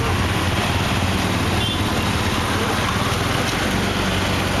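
Auto rickshaw engine running steadily with a low hum, heard from inside the open passenger compartment, mixed with the noise of surrounding road traffic and motor scooters.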